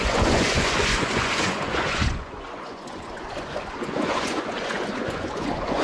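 Rushing noise of wind buffeting the microphone together with moving stream water, loud for about three seconds, then dropping away and building up again.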